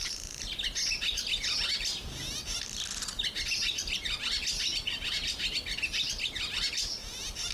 Sound effects > Animals
250427-12h53 Interesting bird
Subject : An interesting bird sound. Date YMD : 2025 04 27 12h53 Location : Gergueil France. Hardware : Zoom H5 stock XY capsule. Weather : Processing : Trimmed and Normalized in Audacity.
2025, H5, XY, Village, Spring, Rural, Zoom, Outdoor, Ambience, Gergueil, bird, April